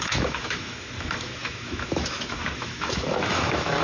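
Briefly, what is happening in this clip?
Scattered light clicks, taps and soft rustling of handling.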